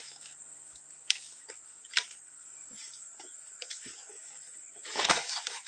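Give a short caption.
Scattered sharp clicks and knocks with a few short rustling bursts.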